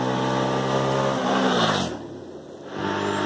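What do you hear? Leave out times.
Bajaj Pulsar NS200's single-cylinder engine running as the motorcycle rides along.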